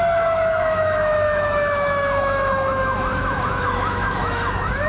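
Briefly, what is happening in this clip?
Fire truck sirens.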